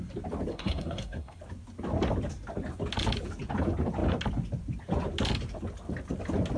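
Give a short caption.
Irregular creaks and knocks inside the wooden cabin of a 1957 Hubert Johnson sea skiff afloat, over a low rumble.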